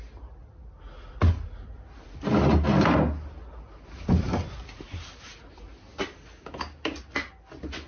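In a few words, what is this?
hammer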